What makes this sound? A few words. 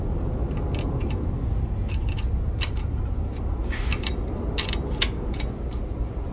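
hand tools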